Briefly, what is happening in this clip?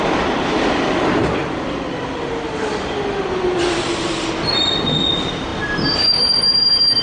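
New York City Subway 3 train of R62 cars pulling into an underground station, its wheels running loud and clattering on the rails. A falling whine comes as it slows to a stop.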